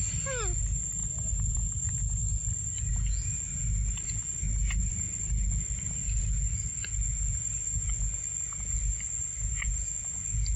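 Outdoor ambience: a fluctuating low rumble, with scattered faint short clicks and one quick falling chirp about half a second in.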